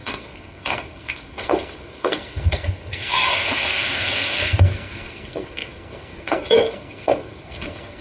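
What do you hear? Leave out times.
A plastic spoon stirs apple pieces and water in a stainless steel pot, giving scattered knocks and scrapes against the pot.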